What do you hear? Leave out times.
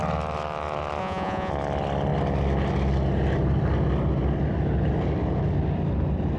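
A North American T-6 Texan's nine-cylinder Pratt & Whitney R-1340 radial engine and propeller at takeoff power, loud and steady, as it lifts off and climbs out.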